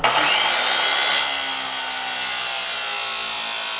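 Pro-Tech chop saw with an abrasive cut-off disc cutting 1-inch square steel tubing: the motor runs up and the disc grinds steadily through the metal, with the high, harsh cutting sound building about a second in.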